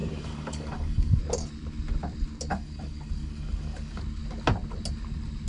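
Boat engine's steady low hum, with scattered sharp clicks over it.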